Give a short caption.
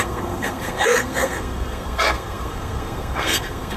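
A person gasping.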